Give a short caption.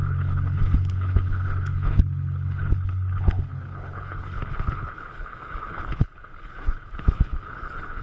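Mountain bike running fast over a dirt singletrack, heard from the rider's on-board camera: a steady rush of tyre and wind noise with frequent sharp knocks and rattles as the bike hits bumps.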